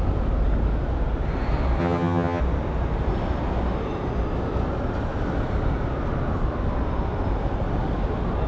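Steady city street traffic noise: a low rumble of passing vehicles, with a faint engine note that rises and falls about halfway through.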